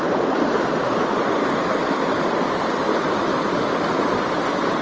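Small stream's running water, a steady, even rush.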